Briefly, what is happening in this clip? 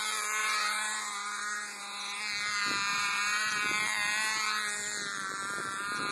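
Cox model airplane's tiny two-stroke engine running in flight.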